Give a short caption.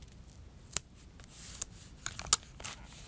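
Washi tape being pulled off its roll and torn.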